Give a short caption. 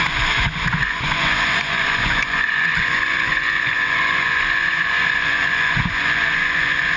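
Can-Am DS450X MX quad's single-cylinder four-stroke engine running under load while riding, its revs repeatedly climbing and dropping with the throttle.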